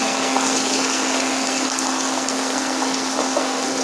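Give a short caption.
Masala-coated chicken pieces deep-frying in hot oil in a metal kadai: a steady sizzle with many small pops and crackles. A faint steady hum runs underneath.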